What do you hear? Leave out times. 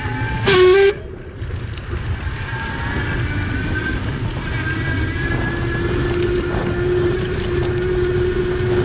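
Wind buffeting the microphone of a moving e-bike, a steady low rumble.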